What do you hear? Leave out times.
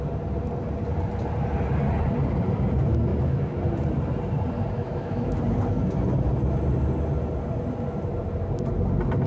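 Vehicle on the move: a low engine and road rumble that swells and eases.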